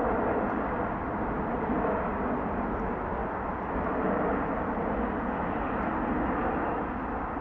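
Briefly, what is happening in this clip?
Jet engines of a twin-engine widebody airliner on landing approach with its gear down, passing overhead.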